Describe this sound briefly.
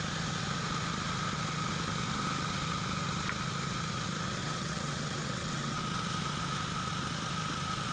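Band saw running steadily while ripping timber into narrow strips, with a constant whine and a low hum.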